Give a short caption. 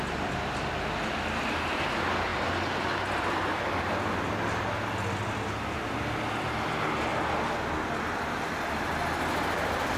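Steady city traffic noise: a continuous rumble of road vehicles going by.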